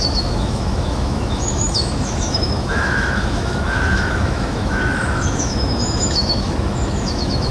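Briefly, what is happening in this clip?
Songbirds singing over and over, each phrase a high call that falls in pitch into a quick trill.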